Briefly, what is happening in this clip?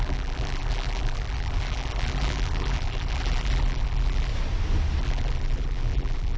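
Steady low rumble and hiss of an intercity coach driving at speed on a rain-soaked road, heard from inside the driver's cab, with rain and tyre spray on the road adding the hiss.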